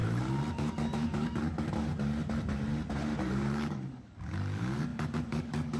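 Demolition derby minivan engine revving hard, its pitch climbing. It backs off briefly about four seconds in, then revs up again, with a rapid run of sharp clicks over it.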